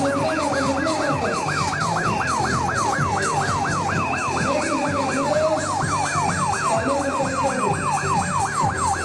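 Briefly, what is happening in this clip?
An ambulance-style emergency siren in fast yelp mode.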